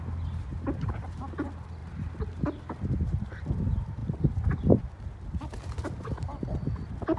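A flock of chickens clucking while they feed together: short, scattered clucks from many birds at once.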